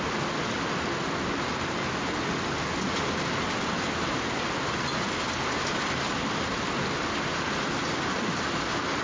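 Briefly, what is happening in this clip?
Steady rain: an even hiss of falling rain with faint scattered drop ticks.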